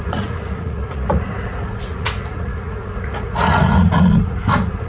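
Knife slicing through raw squid on a cutting board, the blade scraping and ticking against the board in short strokes. A louder cluster of scrapes comes about four seconds in.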